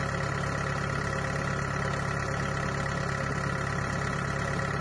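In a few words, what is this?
combine engine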